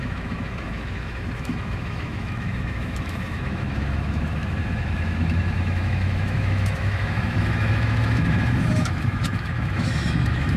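Ford 7.3 IDI V8 diesel engine pulling the truck along a bumpy dirt road, heard from inside the cab. It grows louder and deeper about three and a half seconds in as it works harder, with occasional knocks and rattles from the rough ride.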